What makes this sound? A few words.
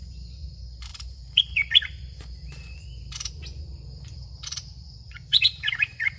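bulbul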